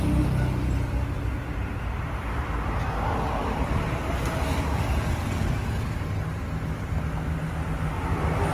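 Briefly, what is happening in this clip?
Road traffic passing close by.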